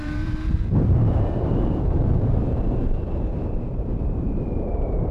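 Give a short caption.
2001 Yamaha FZ1's 1000cc inline-four engine pulling away hard, its note rising in three pulls with brief breaks at two upshifts.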